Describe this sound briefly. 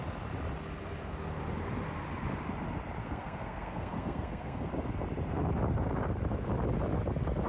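Road traffic: cars driving past one after another, each swelling and fading, with wind buffeting the microphone.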